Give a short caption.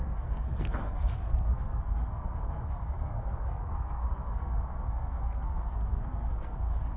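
Footsteps and rustling on grass over a steady low rumble.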